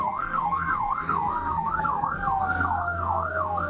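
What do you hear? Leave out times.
Two emergency sirens of fire-rescue vehicles running at once.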